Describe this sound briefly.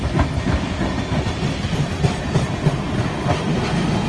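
A steam-hauled passenger train's tender, tank wagon and carriages rolling past close by, their wheels clickety-clacking in a quick run of clicks.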